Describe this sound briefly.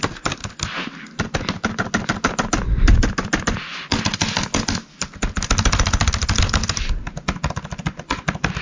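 Typing on a Mobility Labs Mac-style membrane keyboard with low-profile keys: fast runs of light key clicks with short pauses between them, and now and then a deeper thud.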